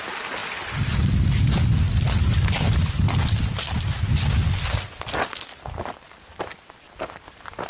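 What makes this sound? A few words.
footsteps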